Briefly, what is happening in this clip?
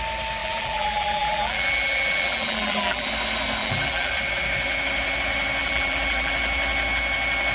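Power drill driving a screw into hard wood, its motor whining continuously.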